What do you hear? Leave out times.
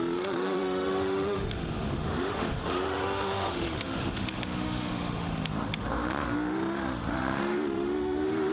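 Dirt bike engine revving hard and falling off again and again as the rider accelerates down the straights and shuts off for corners and jumps.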